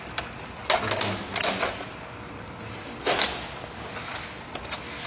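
Hard black plastic trays clacking against each other as they are handled and stacked. There are several sharp clacks about a second in, a strong one a little after three seconds, and lighter clicks near the end.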